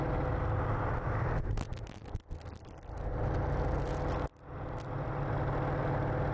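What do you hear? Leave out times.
Piston engine of a light aerobatic trainer aircraft droning in the cockpit, mixed with rushing air as a snap roll is flown.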